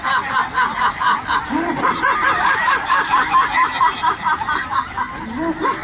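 A laughter yoga group of many men and women laughing together on purpose, in quick rhythmic 'ha-ha' pulses that keep going without a break.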